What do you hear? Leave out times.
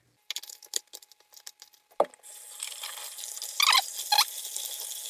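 Small handling sounds.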